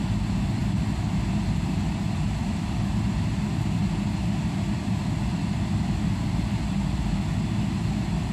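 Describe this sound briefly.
Steady cabin noise inside a Boeing 777-300ER taxiing, its GE90 engines running at low taxi power as a deep, even rumble.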